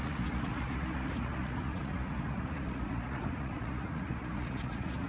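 Steady low outdoor background noise with scattered light ticks and patters running through it.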